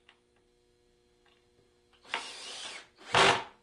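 Cordless drill driving a screw in short bursts: one run about two seconds in, then a shorter, louder one a second later. A cardboard strip is being screwed down to hold the deer hide's edge flat against the drying board.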